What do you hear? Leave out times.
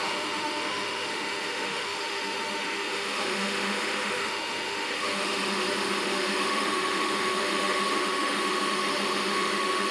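Bosch bench drill starting up and running at slow speed, its bit drilling into an aluminium alloy bar held in a machine vise.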